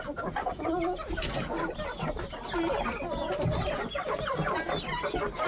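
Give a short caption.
A flock of chickens clucking continuously.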